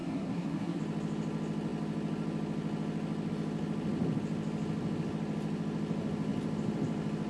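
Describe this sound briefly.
An engine idling steadily, a low even drone.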